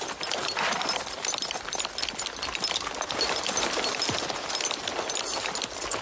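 Horses galloping: a quick, irregular clatter of hoofbeats.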